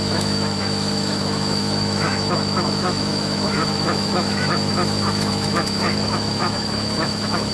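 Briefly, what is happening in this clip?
A flock of domestic ducks quacking.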